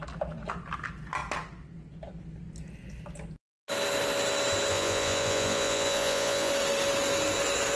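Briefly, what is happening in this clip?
Bissell CrossWave Pet Pro wet-dry vacuum mop running: a steady, loud motor and brush-roll noise with a hum and a high whine.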